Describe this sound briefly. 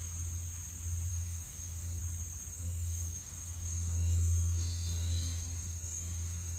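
Insects trilling steadily at a high pitch.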